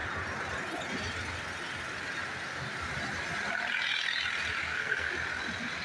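Wind rumbling on the microphone over the steady distant roar of a jet airliner on approach, which grows a little louder about three and a half seconds in.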